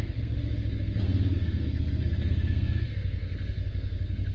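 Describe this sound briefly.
ATV engine running under way on a dirt trail, its pitch rising and falling as the throttle is opened and eased off.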